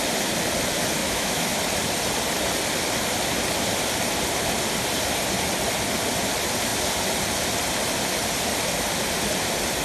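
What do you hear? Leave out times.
Thin waterfall splashing down a rock face onto boulders: a steady rushing hiss.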